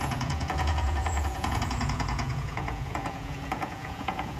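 The Mirage volcano show erupting: a loud, deep rumble, strongest about a second in and then easing, with fast percussive clatter over it as the gas fire jets flare up from the lagoon.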